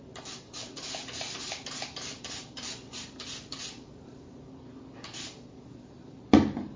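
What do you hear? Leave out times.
Hand-pump water spray bottle being spritzed onto hair: a short hiss.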